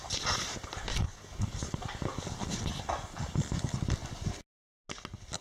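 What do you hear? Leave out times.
A large dog eating off a tile floor: irregular licking and chewing noises with sharp clicks.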